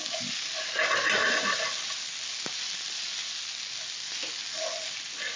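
Chopped mushrooms, pumpkin and chestnuts sizzling in a frying pan as they are stirred with a wooden spoon, with a louder scrape of the spoon in the pan about a second in. The sizzle cuts off abruptly just before the end.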